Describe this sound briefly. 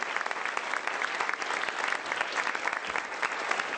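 Audience applauding, many hands clapping steadily throughout.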